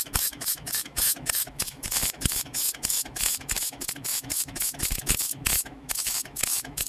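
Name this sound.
MIG welder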